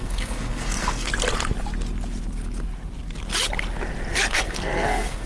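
Rustling and light water sloshing as a caught wild carp is handled at the water's edge for release, with a few short sharper rustles about three and a half and four and a half seconds in.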